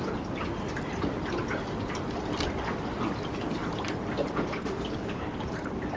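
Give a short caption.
Steady water noise against a small aluminium fishing boat's hull, with scattered light clicks and knocks.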